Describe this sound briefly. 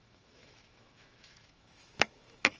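Jewelry pliers and a small metal chain link being handled: a few faint clicks.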